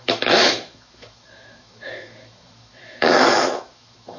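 Two loud, short fart-like bursts about three seconds apart.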